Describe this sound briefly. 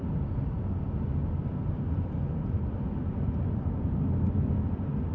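Steady low road rumble heard inside a moving car's cabin: tyre and engine drone at highway speed, with a few faint ticks.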